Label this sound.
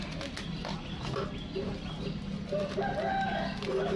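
rooster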